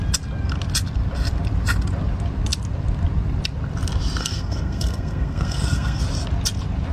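Crunching and cracking of mantis shrimp shells being bitten open and chewed, many short sharp crackles scattered throughout, over a steady low rumble.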